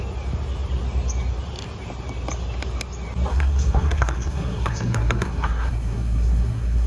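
Metal spoon stirring instant coffee in a ceramic mug, clinking against the sides in a run of light clicks, over a steady low rumble that grows louder in the second half.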